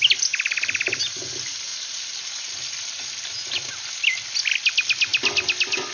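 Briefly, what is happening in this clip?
Pieces of lamb frying in oil in a pan, a steady sizzle, with a wooden spatula knocking and scraping against the pan now and then. Birds chirp in short rapid trills several times.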